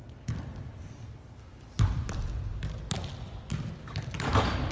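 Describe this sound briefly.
Soccer ball being juggled.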